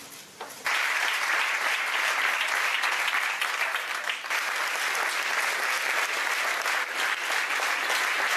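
An indoor audience applauding, breaking out suddenly about half a second in and then going on as a steady, dense clapping.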